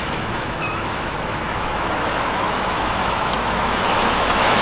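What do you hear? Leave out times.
Heavy semi-trailer truck turning and passing close at low speed.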